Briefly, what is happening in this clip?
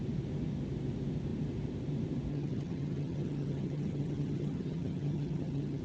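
Jet airliner cabin noise heard from a window seat over the wing: the engines and airflow make a steady low drone with a constant hum underneath.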